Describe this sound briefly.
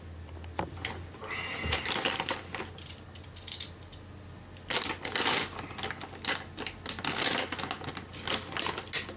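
Paper and plastic packaging being handled and unwrapped, rustling and crinkling in short irregular bursts with sharp clicks.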